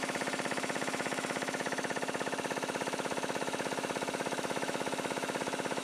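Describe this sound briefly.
Matsubara CMH 114A reciprocating marine air compressor running steadily under its electric drive motor.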